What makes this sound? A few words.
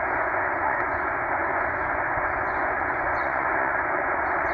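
shortwave radio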